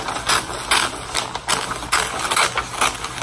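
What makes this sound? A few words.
wrapping paper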